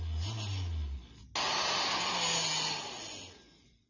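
Electric reaction-wheel motors of a self-balancing cube whirring: a low hum for about the first second, then a sudden, louder whir with a falling pitch that lasts about two seconds and fades out near the end.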